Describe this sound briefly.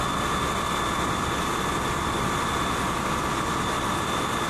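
Fire engine running steadily, its engine and pump giving a constant hum.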